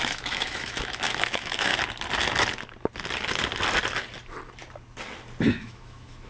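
Plastic packaging crinkling as it is handled and unwrapped, irregular and fairly loud for about five seconds, then quieter, with a short thump about five and a half seconds in.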